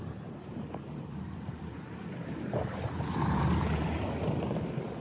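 Wind rumbling on a phone microphone during a walk outdoors, swelling louder about three seconds in and easing off toward the end.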